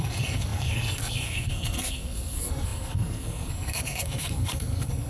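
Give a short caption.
Low buzzing of many bees, with scattered sharp clicks and taps throughout.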